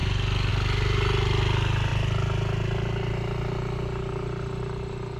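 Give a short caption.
Motor scooter being started: a click or two from the ignition.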